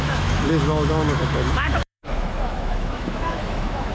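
Busy city street: steady traffic rumble with people's voices nearby, the sound cutting out for a moment about halfway through.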